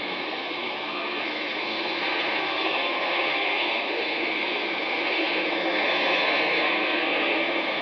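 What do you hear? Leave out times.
A KLM Boeing 787-10's GEnx-1B turbofans running at low thrust as the airliner taxis and turns onto the runway.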